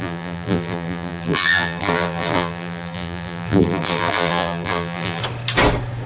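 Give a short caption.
Irregular knocks and clicks from a carpet power stretcher being set and worked while carpet is stretched onto the tack strip, over a faint steady hum.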